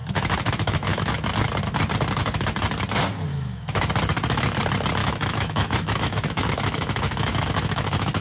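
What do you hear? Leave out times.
Nitromethane-burning supercharged Hemi dragster engine running as a cackle car: a loud, rapid crackle like machine-gun fire.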